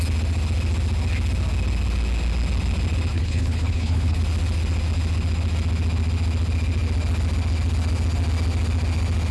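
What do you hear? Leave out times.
Steady low drone of a warship's machinery heard on deck, its engines and ventilation blowers humming.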